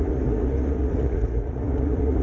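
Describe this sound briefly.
Steady wind rushing over the microphone of a camera riding in a bicycle road race at racing speed, with tyre and road noise underneath.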